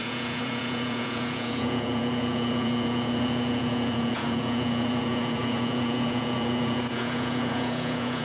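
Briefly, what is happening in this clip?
Wood lathe running with a steady motor hum while a hand-held turning tool cuts into a spinning hickory blank, roughing the square stock round. The scraping hiss of the cut rises and eases as the tool moves along the wood.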